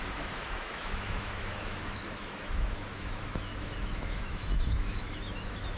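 Wind noise rumbling on the microphone, in gusts about two and a half and four and a half seconds in. Faint, short, high bird chirps sound now and then through it.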